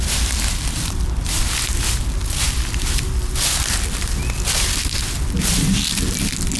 path of seasons, july meadow, piramida - tall grass, mown meadow, walking with naked feets